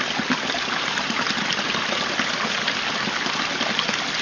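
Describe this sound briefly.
Freshwater spring water flowing steadily over rocks in a shallow channel, a continuous trickling and pouring.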